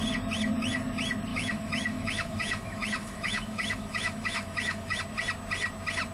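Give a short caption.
Peregrine falcon calling.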